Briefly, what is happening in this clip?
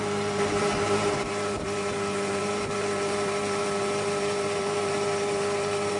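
Outboard motor running at a steady speed, driving a small johnboat along.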